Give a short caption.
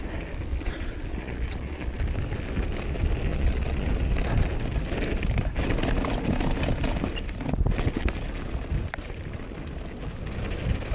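Mountain bike riding fast down a rocky dirt trail: tyres rolling and crunching over dirt and stones, with the bike clattering and knocking over bumps. Wind rumbles on the on-board microphone throughout.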